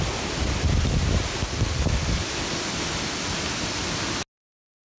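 A steady rush of falling water, starting and cutting off abruptly.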